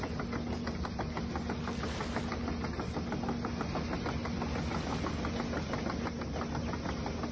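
Radio-controlled model excavator running: a steady motor hum with rapid, even ticking, about five ticks a second.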